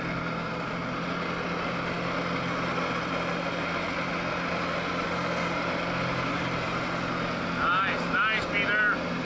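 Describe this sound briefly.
Jet ski engine running steadily under load, pumping water up the hose to a flyboard, over a steady rush of water.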